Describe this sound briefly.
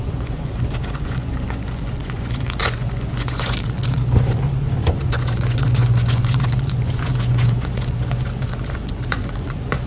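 Clear cellophane wrapper being torn and peeled off a small cardboard cream box: irregular crinkling and crackling of the plastic that goes on and off throughout.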